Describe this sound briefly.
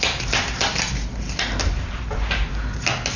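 Tarot deck being shuffled by hand.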